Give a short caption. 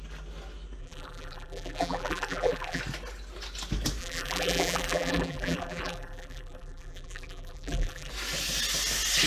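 Accordion-style bellows plunger pumped in a sink full of standing water.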